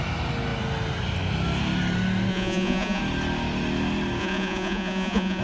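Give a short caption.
Pickup truck engine revving hard with its wheels spinning in deep mud.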